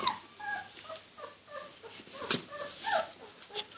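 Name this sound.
puppy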